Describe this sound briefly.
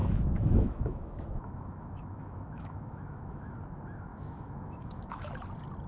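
Water sloshing and gurgling against a plastic fishing kayak's hull, with low wind rumble on the microphone.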